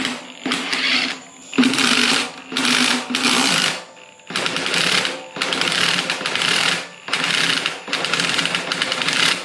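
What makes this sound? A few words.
impact wrench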